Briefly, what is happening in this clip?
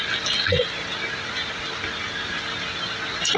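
A person eating by hand: wet chewing and mouth smacks, with a few sharp clicks.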